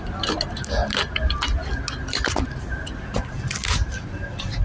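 Irregular light clicks and knocks, the sharpest a double click about two and a half seconds in, with a short hiss about three and a half seconds in.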